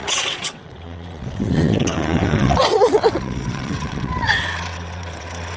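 Wind rumbling on the microphone as the rope swing moves, loudest between about one and a half and three and a half seconds in, with a short burst of voice about three seconds in.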